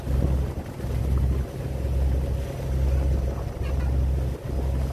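Ro-ro ferry's engine running steadily, under uneven low rumbling of wind buffeting the microphone on the open deck.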